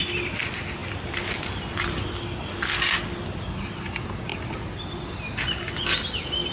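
Small birds chirping in short gliding notes near the start and again near the end, over a faint steady hum, with a few brief rustling noises, the loudest about three seconds in.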